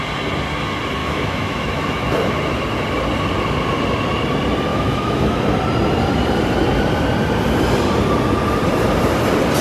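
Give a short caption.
Electric commuter train pulling out of an underground platform: the traction motors' whine rises in pitch as it speeds up, with a run of clacks and squeals from the wheels.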